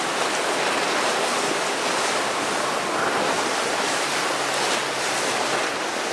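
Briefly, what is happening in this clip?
Steady rush of choppy inlet water and breaking boat wakes, with wind buffeting the microphone.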